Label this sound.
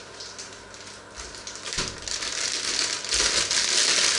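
plastic bag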